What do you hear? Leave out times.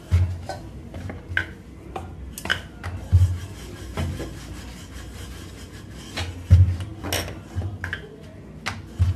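Wooden rolling pin rolling out momo dough on a wooden board.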